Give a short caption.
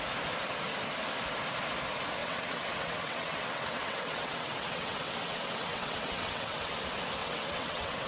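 Waterfall running in heavy flow.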